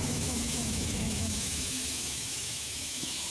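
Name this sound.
hiss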